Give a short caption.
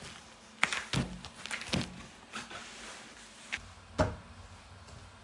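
Dough being handled on a plastic-covered work table: soft thumps and slaps as pieces are set down, pressed and rolled.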